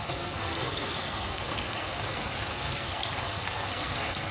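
Sauces and sliced onions, chillies, ginger and garlic sizzling in hot oil in a wok: a steady crackling hiss with scattered small pops. A short knock right at the start.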